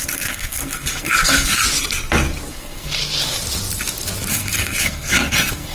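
Table knife sawing through a slice of baked apple strudel while a fork holds it on a plate, with a few sharp clicks of metal on the plate, one about two seconds in and another near the end.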